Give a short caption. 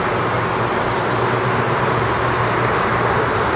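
Steady city traffic noise with a low, even engine hum under it.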